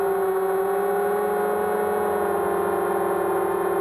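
Motors and propellers of a 230 mm quadcopter in flight, heard from its onboard camera: four T-Motor 2206 2000 kV brushless motors turning King Kong 5045 props on a 3S pack. They make a loud, steady whine whose pitch drifts up a little and back down with the throttle.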